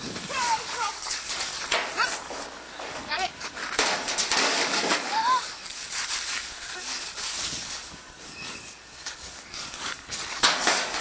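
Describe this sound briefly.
Indistinct, overlapping voices of children and adults, with scattered shouts.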